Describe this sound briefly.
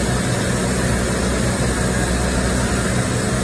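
Electric arc welding a girth seam on a large steel pipe: the electrode arc sizzles and crackles steadily without a break.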